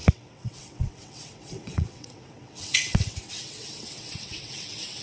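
Handling of a cloth drawstring pouch of chess pieces: a few soft thumps and light clicks as the pieces knock together, then plastic packaging rustling from about three seconds in.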